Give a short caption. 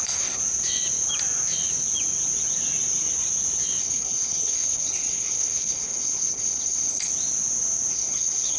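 Insects calling in one steady, unbroken high-pitched whine.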